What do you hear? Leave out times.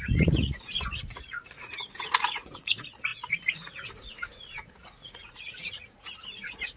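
Indonesian native (kampung) chickens and chicks clucking and peeping while feeding.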